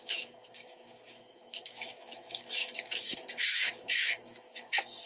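Hands rubbing and smoothing paper flat on card stock: faint, short papery scuffs, the louder ones about three to four seconds in.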